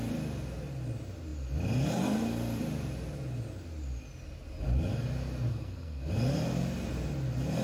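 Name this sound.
diesel engine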